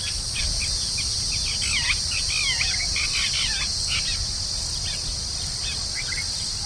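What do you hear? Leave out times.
Wild birds chirping and calling in many short, quick notes throughout, over a steady high-pitched insect drone.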